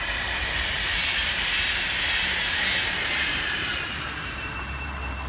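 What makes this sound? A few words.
freight train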